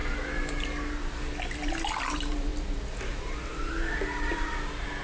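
Orange juice poured from a small bottle into a stainless-steel jigger and tipped over ice into a glass, liquid splashing and running, with one sharp clink near the end.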